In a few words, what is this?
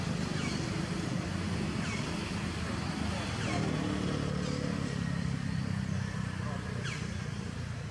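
vehicle engine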